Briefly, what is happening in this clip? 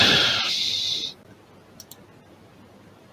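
Computer mouse clicking, several quick double-clicks.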